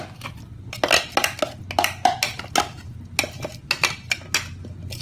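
Kitchen utensil clinking and scraping against a food chopper's bowl as the ground onion, garlic and dried shrimp are scooped out into another bowl: an irregular run of short clinks and knocks.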